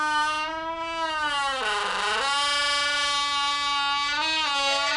Krügerstraße, Mannheim, Deutschland - Favourite Door A1
First of my three favourite doors. Creaky hinges of a large metal door recorded with two AKG C 411 contact microphones placed on different parts of the door near the hinges Creaky hinges of a large metal door recorded with two AKG C 411 contact microphones placed on different parts of the door near the hinges and a Sound Devices 702 Field recorder.
Baden-Württemberg, Deutschland, 30 July 2021